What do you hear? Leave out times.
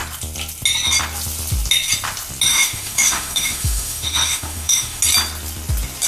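Chopped garlic, green chillies and curry leaves sizzling as they are dropped into hot mustard oil in a wok, with a spoon clicking against the serving plate as it pushes them off.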